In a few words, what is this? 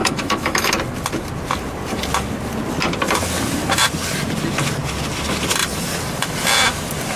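hand tool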